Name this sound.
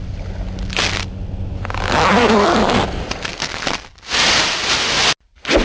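zipper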